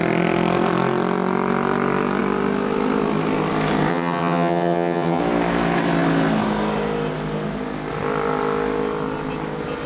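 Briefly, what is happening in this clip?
Sport motorcycles riding past one after another through bends, their engines revving up and down with throttle and gear changes.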